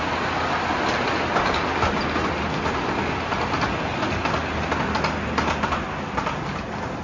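On30 scale model logging train rolling past close by: a steady running noise with irregular clicks of wheels over the track, easing off slightly near the end as the cars go by.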